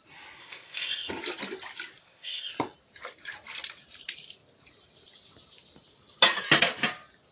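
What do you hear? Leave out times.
A cat eating wet food from a bowl: soft, wet chewing and licking sounds.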